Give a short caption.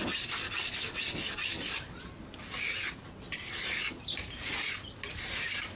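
Steel knife blade, forged from a disc brake rotor, being stroked rapidly back and forth on a whetstone to sharpen its edge.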